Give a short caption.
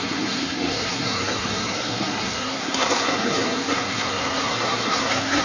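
Small electric motors of radio-controlled model construction machines whirring with a steady hum.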